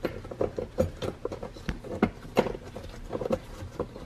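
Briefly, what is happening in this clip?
Ratchet with a 14 mm socket on a long extension, clicking in quick, irregular runs while backing out loosened seat-mounting bolts.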